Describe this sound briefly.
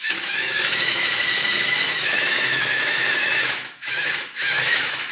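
Small electric motors and gear trains of a LEGO Technic tracked RC straddle carrier whirring as it drives. It runs in starts and stops: a few short bursts early.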